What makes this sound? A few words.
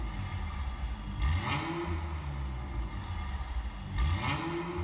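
car exhaust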